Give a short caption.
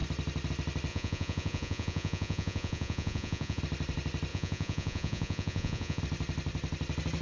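1954 Matchless G3/LS single-cylinder four-stroke engine idling, with a rapid, even exhaust beat. Oil has begun returning to the tank, so the oil system is circulating.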